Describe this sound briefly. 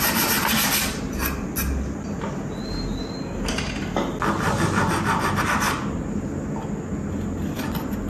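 A hand chisel and a flat file working a small block of wood clamped in a bench vise: short bouts of scraping and rasping strokes, broken by a few sharp knocks.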